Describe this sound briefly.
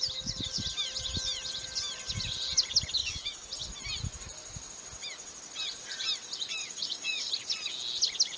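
Many small birds chirping and twittering in overlapping bursts, over a low irregular rumble.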